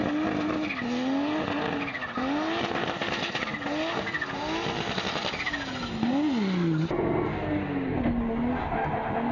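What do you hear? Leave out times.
Drift cars sliding on tarmac: the engines rev hard and drop back again and again as the throttle is worked, with tyre squeal.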